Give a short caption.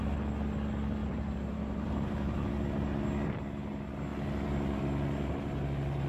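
A river cargo boat's engine running steadily as the boat passes close through the sluice, over churning, rushing water.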